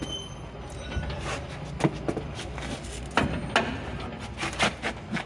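Irregular metallic clicks and knocks from handling the rear wheel hub assembly of a Hino Dutro 130 HD truck by hand.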